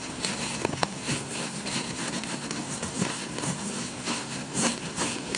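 Pencil scratching faintly on paper in a run of short, irregular strokes, sketching a circular outline.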